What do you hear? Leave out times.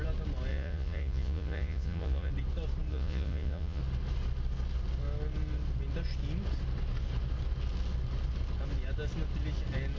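Steady low rumble of a car's engine and tyres on a wet road, heard from inside the cabin, with indistinct talking over it.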